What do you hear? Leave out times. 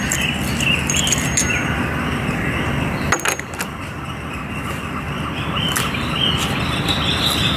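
A few sharp knocks and clicks as radio gear is set down and handled on a wooden table, over a steady hiss.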